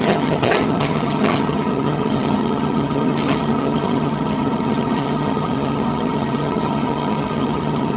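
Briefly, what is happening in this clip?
Truck-mounted Tarrant leaf vacuum unit running with a steady, even drone, heard through window glass.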